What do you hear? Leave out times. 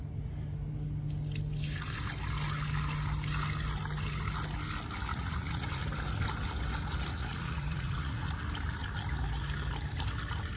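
Rusty flush water from a water heater being poured out of a five-gallon plastic bucket onto the ground.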